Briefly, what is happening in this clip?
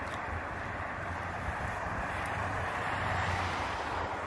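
Road traffic.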